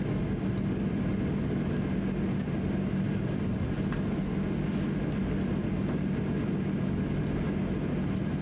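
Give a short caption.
Steady cabin noise of a Boeing 737-800 rolling along the ground after landing, its CFM56 engines at idle, with a steady low hum through it.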